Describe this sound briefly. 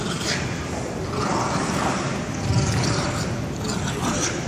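A Staffordshire Bull Terrier and a young Staffie puppy growling continuously in play while tugging on a toy between them, with scuffling on the floor mats.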